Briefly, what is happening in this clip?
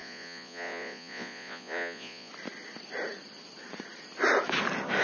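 A man breathing hard after a run.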